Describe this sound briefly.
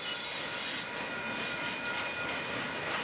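Union Pacific double-stack container freight train rolling past at steady speed: a continuous rumble of railcars with wheel clatter over the rails and a steady high-pitched wheel squeal.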